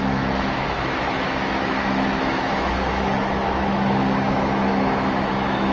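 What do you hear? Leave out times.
Bombardier Q400 (DHC-8-402) twin turboprop, its Pratt & Whitney PW150A engines and six-bladed propellers running steadily as it begins its takeoff roll.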